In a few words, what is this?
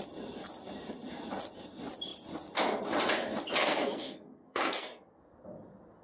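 impact wrench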